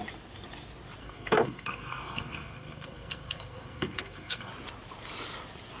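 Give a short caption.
Insects chirring steadily in one high band.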